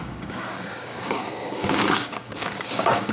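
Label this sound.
shrink wrap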